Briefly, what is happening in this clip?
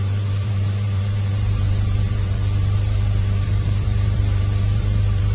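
Steady low electrical hum with hiss, the background noise of a silent-film transfer with no soundtrack.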